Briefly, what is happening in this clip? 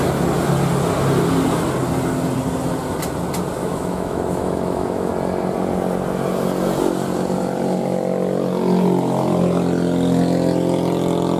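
Boeing 737-800's CFM56-7B turbofan engines at takeoff power.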